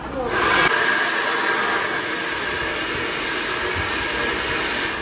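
Handheld hair dryer blowing on hair: a steady rushing blow with a faint whine in it, starting about half a second in.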